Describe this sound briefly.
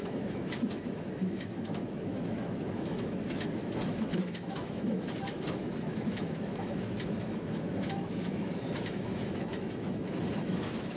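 ALCO diesel-electric locomotive running, heard from inside its cab: a steady engine drone with the wheels clicking irregularly over the rail joints.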